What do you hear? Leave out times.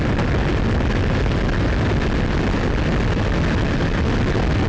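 Motorcycle cruising at highway speed: a steady engine drone under loud, constant wind rush on the microphone.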